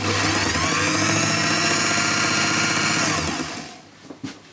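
Small belt-driven BTM watchmaker's lathe with its electric motor switched on, running up to speed with a rising whine, running steadily for about three seconds, then switched off and winding down with a falling pitch.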